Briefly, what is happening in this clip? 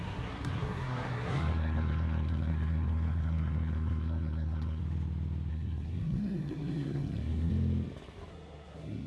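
Porsche 991 GT2 RS's twin-turbo 3.8-litre flat-six, loud throughout.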